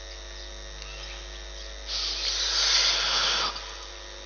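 Steady electrical mains hum from the microphone and sound system between phrases of the recitation, with a soft hiss lasting about a second and a half near the middle.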